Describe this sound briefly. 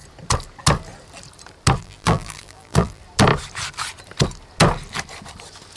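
Meat cleaver chopping a whole chicken through the bone on a thick wooden chopping block.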